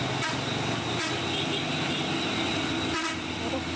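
Mitsubishi Fuso Fighter tanker truck's diesel engine running steadily as the truck drives close past, with three short sharp clicks.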